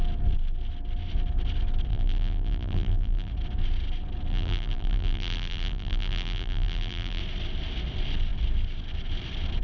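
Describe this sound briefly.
Wind buffeting and road noise on a camera mounted outside a moving 1956 Mercedes-Benz 300 SL, with the car's straight-six engine running underneath. A steady low rumble with a hiss over it.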